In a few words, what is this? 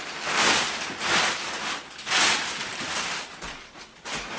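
plastic wrap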